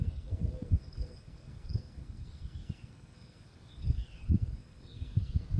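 Gusty wind rumbling on the microphone over a faint, steady distant tornado siren tone, barely audible because the rotating siren faces away. A few short falling bird chirps and a thin high insect buzz sit behind it.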